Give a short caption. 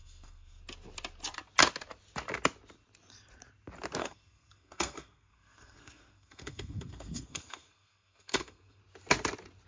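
Plastic VHS cassettes and clamshell cases clacking and clicking as they are handled, opened and shut, in an irregular string of sharp clicks and knocks.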